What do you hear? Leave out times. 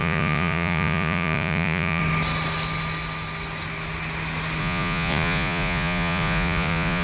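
S8 S468JP automatic edge banding machine running with a steady motor hum while a panel travels along its conveyor track. A few sharp clicks come from the machine along the way.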